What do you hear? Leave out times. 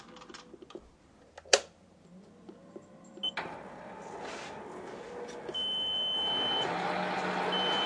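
Scattered handling clicks and one sharp click while a Sieg lathe is set up.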